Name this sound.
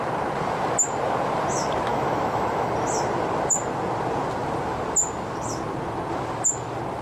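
bird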